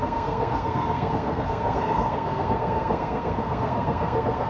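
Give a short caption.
Singapore MRT train running, its traction motors giving a steady electric whine of held tones over the rumble of wheels on rail.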